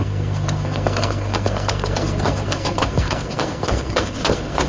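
A child's quick running footsteps, about three to four steps a second, starting about a second in after a single knock.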